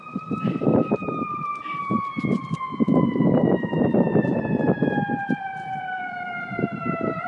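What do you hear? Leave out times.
Ambulance siren wailing.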